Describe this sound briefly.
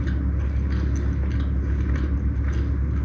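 Close-miked eating of bougatsa: a fork clicking and scraping on a plate and crisp phyllo pastry crackling as it is chewed.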